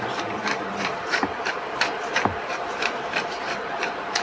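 Wooden pepper mill being twisted and grinding pepper, giving a steady run of ratcheting clicks about three or four a second.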